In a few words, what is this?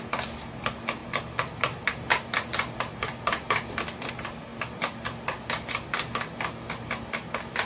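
stirring stick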